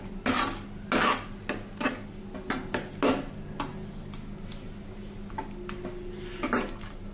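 A metal ladle stirring thick barnyard-millet kheer in a kadai, with irregular soft clinks and scrapes of the ladle against the pan; the loudest knocks come a little under one and a half seconds in and just before three and a half seconds in.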